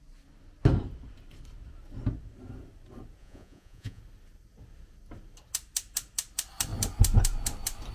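A large aluminium pot is set down on a gas hob's grate with a loud knock, followed by a lighter knock. Near the end the hob's spark igniter clicks rapidly, about seven clicks a second for two seconds, and the burner catches with a low thump, leaving a faint steady flame hiss.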